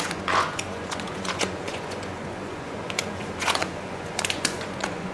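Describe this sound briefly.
Black carbon-look adhesive sheet being peeled off a panel and crumpled in the hand.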